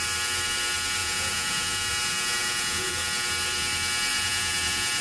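Steady electrical-sounding buzz over a constant hiss, unchanging in pitch and level, with an uneven low rumble beneath it.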